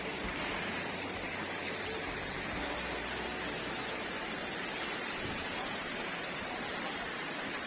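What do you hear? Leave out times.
A fast, shallow mountain stream rushing over rocks, a steady even sound of running water.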